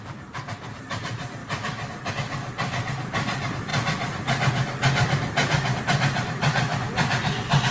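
Model steam tram locomotive and its wagons running closer: a low rumble with a stream of clicks, growing louder. Right at the end a steam whistle sounds, sliding up and then held.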